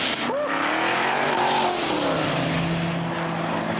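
Supercharged Dodge Challenger accelerating past and away. The engine note sweeps up sharply, peaks and is loudest about one and a half seconds in, then falls back to a steadier, lower note as it drives off.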